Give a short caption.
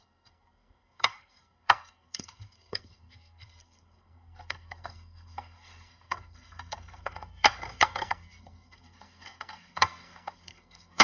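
Plastic pry tool sliding along the seam of a laptop's plastic bottom cover, the cover's retaining clips popping loose one after another with sharp clicks and snaps in small clusters. The clips are stiff, as on a brand-new laptop that is hard to open.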